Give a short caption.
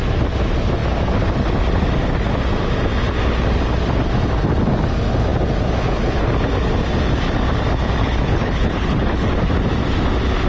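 Wind rushing over the microphone and the steady drone of a BMW R1200GS's boxer-twin engine, cruising at highway speed.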